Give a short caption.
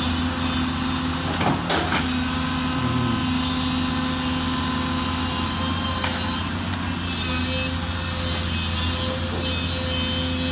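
Excavator diesel engine running steadily under digging load, with a constant low hum, as the long-reach arm and bucket work through mud.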